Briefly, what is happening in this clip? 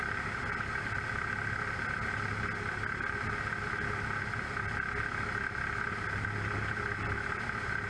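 Avian Adventurer homebuilt light aircraft's engine and propeller running steadily in cruise flight, a constant drone with no change in pitch, picked up by a GoPro mounted on the outside of the airframe.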